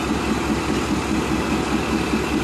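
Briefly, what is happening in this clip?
Pakistan Railways ZCU-30 diesel-electric locomotive's engine running steadily at idle or low power, with an even, rhythmic throb.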